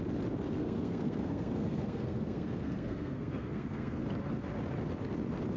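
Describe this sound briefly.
Scion FR-S flat-four sports car driving steadily along a winding road, engine and tyre noise under a constant rush of wind on the microphone.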